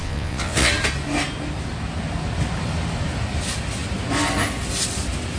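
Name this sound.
traffic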